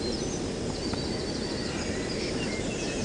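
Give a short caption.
Small birds chirping and whistling in short phrases over a steady low outdoor rumble.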